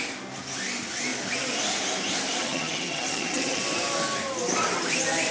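Radio-controlled drift cars' electric motors whining, the pitch sweeping up and down again and again as the cars are throttled through the turns.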